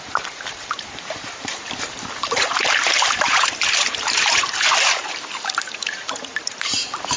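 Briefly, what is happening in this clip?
Water draining and splashing out of a perforated stainless-steel sand scoop as it is lifted and shaken, with sand and gravel crackling through the holes, in two long busy spells with quieter trickling between.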